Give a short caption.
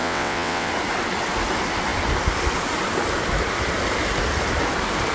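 Shallow rocky creek running steadily over stones.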